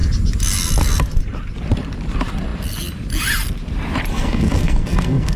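Spinning reel being cranked in spells against a hooked fish, with a few sharp clicks, over a steady low rumble on the microphone.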